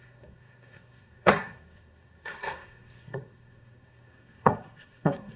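Six sharp knocks and taps, the loudest about a second in: a wooden rolling pin and a plastic flour scoop being handled and set against a stone kitchen countertop.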